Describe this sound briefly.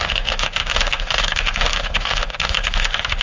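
Typing on a Motospeed CK101 tenkeyless mechanical keyboard with Outemu red linear switches and double-shot ABS keycaps.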